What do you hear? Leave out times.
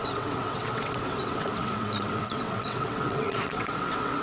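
Container freight train running away along the track.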